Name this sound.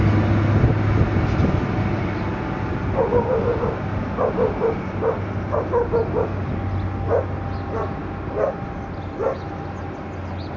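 track machine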